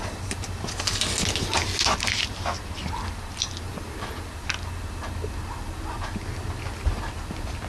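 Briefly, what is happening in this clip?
Cats licking and chewing at silvervine on a cardboard scratcher: scattered small clicks and crackles, coming in two clusters.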